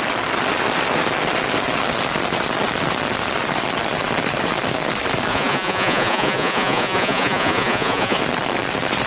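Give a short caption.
Heavy downpour falling on a paved path and the surrounding trees and grass: a dense, steady hiss of rain.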